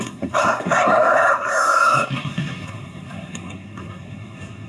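A rooster crowing once, a long call starting about half a second in and lasting nearly two seconds, over a low steady engine hum.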